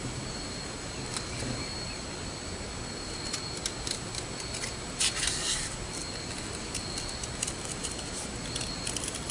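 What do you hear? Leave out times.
Scissors snipping through a paper note card: faint, scattered snips and clicks.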